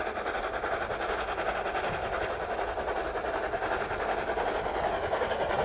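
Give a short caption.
Narrow-gauge steam train approaching, its running sound growing steadily louder as it nears.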